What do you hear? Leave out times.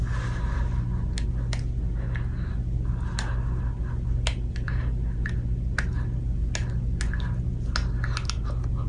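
Dental floss being worked between the upper back teeth, giving faint, irregular small clicks and wet mouth sounds over a low steady hum.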